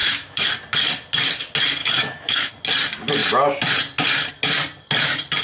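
Wire brush scrubbed back and forth over hot steel tongs on an anvil, a rhythmic scratching of about two to three strokes a second. The brushing knocks the forge scale off the freshly forged steel.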